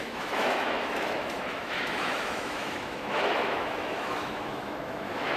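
Rushing whoosh from a Toei 6300-series subway train approaching through the tunnel. It swells and fades four times over a steady background hum.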